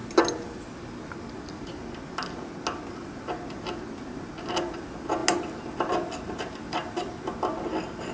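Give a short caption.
Pin tumbler lock being single-pin picked: irregular small metallic clicks and ticks from the pick working the pins under tension, a few louder clicks among them as pins set.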